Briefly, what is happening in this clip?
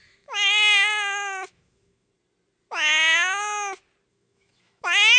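A cat meowing.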